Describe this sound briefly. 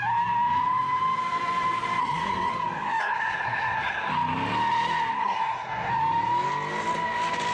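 Saleen Mustang spinning donuts, its rear tyres squealing in one long, wavering screech. The engine revs up and down beneath it.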